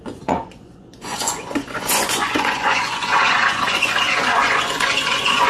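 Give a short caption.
SOWTECH CM6811 steam espresso machine sputtering and gurgling with steam and hot water. A click comes first.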